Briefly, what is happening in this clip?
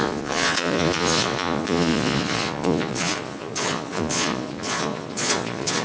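Irregular metal clanks, knocks and rattles of the steel dash frame and brackets in a 1974 Ford F250 cab being worked loose.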